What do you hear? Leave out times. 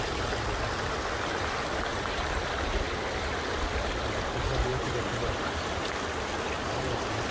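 Small mountain stream trickling over loose rocks: a steady, gentle running-water sound.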